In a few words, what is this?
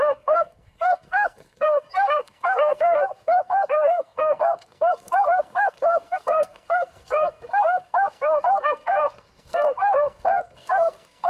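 beagle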